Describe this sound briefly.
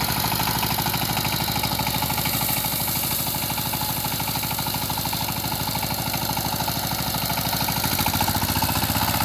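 Single-cylinder diesel engine of a two-wheel power tiller running continuously.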